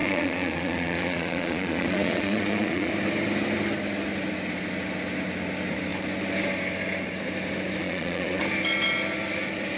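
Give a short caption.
Hydraulic excavator's diesel engine running steadily under load while digging and loading soil, its pitch dipping and rising as the hydraulics work.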